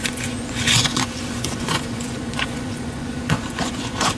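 Fillet knife slicing along a speckled trout on a plastic cooler lid: a string of short cutting and scraping strokes, with one sharp knock about three and a half seconds in.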